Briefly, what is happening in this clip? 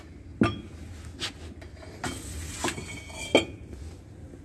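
A few sharp metallic clinks and knocks.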